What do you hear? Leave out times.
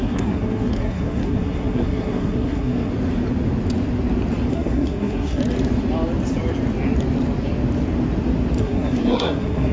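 Steady outdoor background.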